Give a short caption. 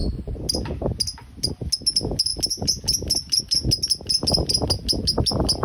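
Fischer's lovebird chattering.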